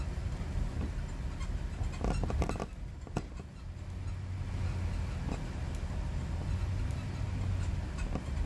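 Moving road vehicle heard from inside: a steady low engine and road rumble, with scattered clicks and knocks of rattling and a quick cluster of them about two seconds in.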